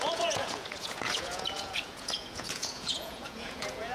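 A football being kicked and bouncing on a hard outdoor court: a string of sharp thuds, the loudest about half a second and a second in. Players shout over it.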